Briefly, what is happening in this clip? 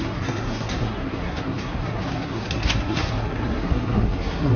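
Steady low background rumble with scattered soft crackles and clicks as white adhesive tape is wound onto the aluminium wire of a Modified Thomas splint.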